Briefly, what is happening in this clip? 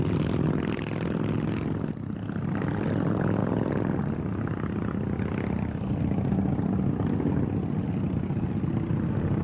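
A group of Indian Chief motorcycles' flathead V-twin engines running at cruising speed on the open road. The steady drone swells and eases a few times as the bikes ride on.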